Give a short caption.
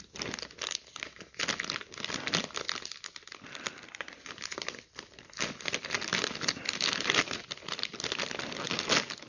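Thin plastic poly mailer bag crinkling and rustling in irregular crackles as hands tear it open and handle it, pulling out the plastic shopping bag inside.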